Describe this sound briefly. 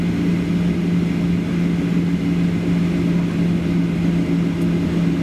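Cabin noise of a Boeing 737-800 taxiing: a steady low rumble of engines and airflow.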